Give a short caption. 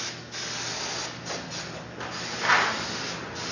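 Aerosol can of high-copper-content weld-through primer spraying in many short hissing bursts with brief pauses between them, coating the seam edges to be plug-welded.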